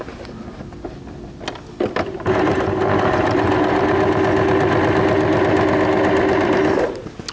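Electric domestic sewing machine running a quick straight stitch. After a few light clicks, the motor and needle start about two and a half seconds in, run at a fast, even stitch rate, and stop about a second before the end.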